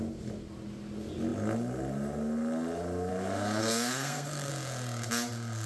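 Ayla 1.0's three-cylinder engine revved through a full aftermarket racing exhaust (racing downpipe, resonator and muffler), with a very sharp note. The pitch climbs steadily to a peak about three and a half seconds in, rasping at the top, then falls back toward idle near the end.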